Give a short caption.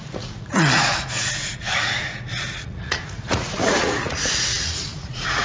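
A man gasping and breathing hard in pain.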